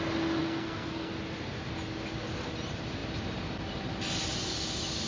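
Locomotive-hauled passenger train's carriages rolling past along the platform: a steady rumble with a steady humming tone. About four seconds in, a steady hiss starts suddenly.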